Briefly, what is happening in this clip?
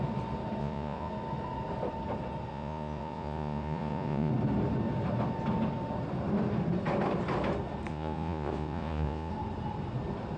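SMRT C151 (Kawasaki Heavy Industries) metro train heard from inside the car while running at speed: steady rumble of the wheels on the rails under a steady traction-motor whine, a motor sound said to resemble the C651 trains.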